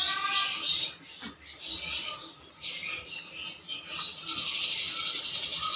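Birds chirping and twittering outdoors, faint and repeated, with a thin high trill running through the second half.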